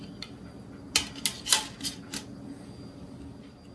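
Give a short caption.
Thin aluminium leaf-shaped cake molds clinking as they are handled and set down in a perforated stainless steel steamer tray.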